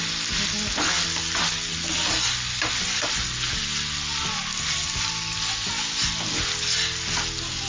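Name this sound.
frying food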